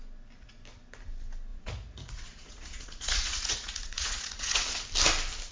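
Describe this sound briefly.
Foil trading-card pack wrapper crinkling and tearing as it is opened by hand, in two spells of rustling.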